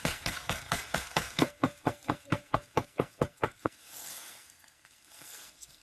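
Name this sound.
chopping tool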